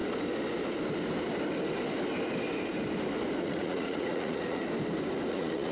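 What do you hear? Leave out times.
Amtrak passenger train led by a GE Genesis diesel locomotive passing at speed: the locomotive's low engine hum as it arrives.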